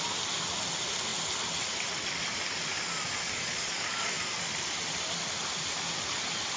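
Steady rushing, hissing outdoor background noise, even throughout. A few faint short whistles come about two to four seconds in.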